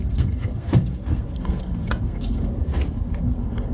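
White plastic fork scraping and clicking against plastic takeout containers of biscuits and gravy: a few short sharp clicks, the clearest about one and two seconds in, over a low steady hum.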